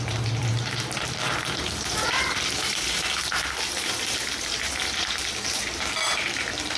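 Fresh curry leaves sizzling and crackling in hot coconut oil, stirred with a wooden spatula, with a couple of sharp knocks near the end.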